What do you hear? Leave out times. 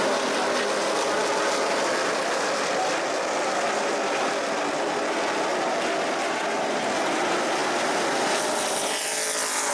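A field of Pro Late Model stock car V8 engines running at racing speed around a short oval, loud and continuous, with the engine pitches rising and falling as cars pass.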